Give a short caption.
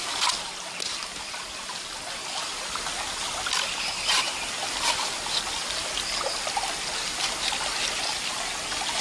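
A shallow creek trickling steadily over stones. Sharp clicks and snaps come at irregular moments from split bamboo and a vine binding being handled close by.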